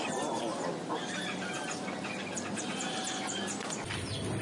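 Farmyard poultry and small birds calling: many short, high chirps throughout, with a call of wavering pitch in the first half second and a couple of sharp clicks near the end.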